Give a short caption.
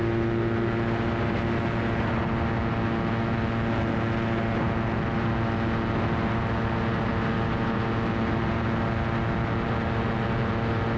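Ultralight aircraft engine and propeller running at steady cruise power in flight: a loud, continuous drone that holds one pitch throughout.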